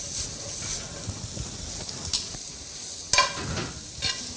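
Sautéed potatoes, cabbage and apples sizzling in a skillet while a metal utensil stirs them, with a few short scrapes against the pan about two-thirds of the way through.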